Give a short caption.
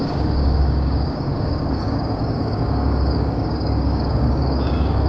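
Outdoor evening ambience: a steady, rapidly pulsing high-pitched insect chorus over a low rumble.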